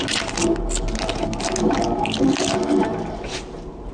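Foil wrapper of a trading-card pack crinkling as it is torn open and pulled off the cards, in scattered sharp crackles that stop about three and a half seconds in.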